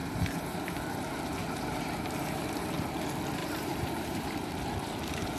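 Steady running noise of a motorcycle being ridden along a road, the engine and the rush of travel blending into an even drone.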